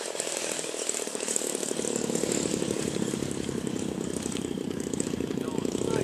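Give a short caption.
85cc two-stroke gas engine of a large Hangar 9 Sukhoi RC aerobatic plane running at low throttle as the plane lands and taxis.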